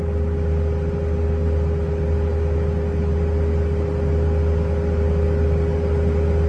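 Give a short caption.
Steady in-flight cabin noise of an Airbus A320-212, heard inside the cabin over the wing: its CFM56 turbofan engines and the airflow make a deep rumble with a steady hum.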